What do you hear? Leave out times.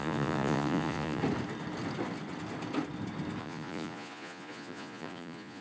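New Holland tractor engine running steadily under load while pulling a working New Holland BB940 large square baler through a hay windrow.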